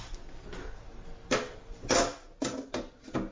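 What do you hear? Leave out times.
Sheet-steel lid of a battery case being set down and worked into place by hand: a series of metal knocks, clicks and scrapes.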